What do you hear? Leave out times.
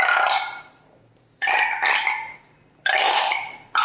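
Slime and air squeezed out through the neck of a rubber balloon.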